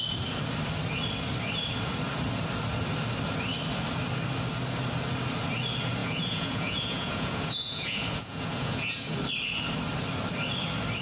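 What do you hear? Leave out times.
Birdsong soundtrack.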